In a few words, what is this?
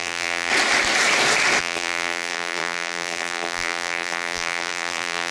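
crowd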